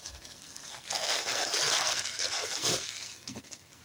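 Rustling and crinkling as a curly wig and its packaging are handled, loudest from about one to three seconds in.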